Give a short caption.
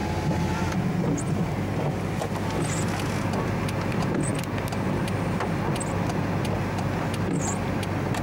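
A car engine idling steadily, heard from inside the car as a low hum, with scattered sharp clicks and knocks.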